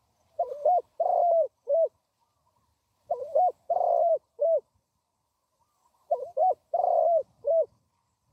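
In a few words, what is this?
dove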